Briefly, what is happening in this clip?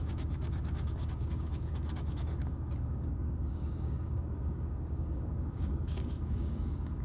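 A coin scratching the coating off a scratch-off lottery ticket in quick, rapid strokes.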